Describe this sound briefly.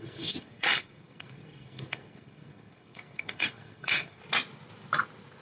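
Scattered short clicks and taps as a small glass jar is handled and black slime is pulled out of it by hand, with sticky pops from the slime. About a dozen separate clicks, irregularly spaced.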